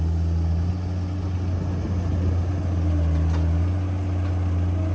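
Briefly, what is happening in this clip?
A John Deere skid steer loader's diesel engine running steadily up close.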